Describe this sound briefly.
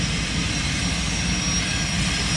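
Double-stack intermodal freight train of container cars rolling past, with steady wheel-and-rail noise.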